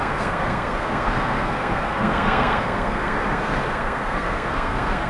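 Steady road and engine noise of a car driving at a constant speed, picked up by a dashcam inside the cabin.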